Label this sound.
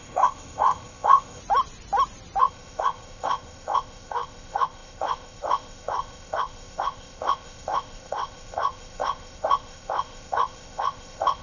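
waterhen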